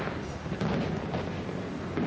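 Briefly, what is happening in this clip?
Aerial fireworks shells bursting in quick succession: a run of deep booms that roll into one another.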